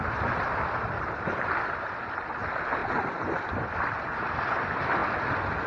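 Small sea waves washing and splashing against shoreline rocks, with wind noise on the microphone.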